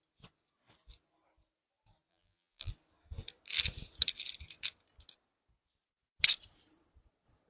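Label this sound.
clothing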